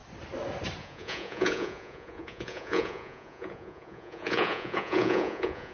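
Irregular clicks, knocks and scrapes of bare copper ground wires and wire-nutted leads being pulled out and handled at an open electrical outlet box, the loudest knocks a little past the middle.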